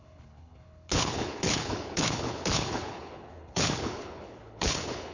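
ATI Bulldog semi-automatic 12-gauge bullpup shotgun firing 00 buckshot in quick succession: about half a second in, four shots roughly half a second apart, then a short pause and three more about a second apart, each a sharp report with an echoing tail. Every round fires and cycles without a stoppage.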